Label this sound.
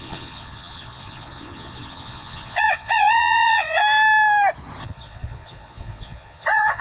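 rooster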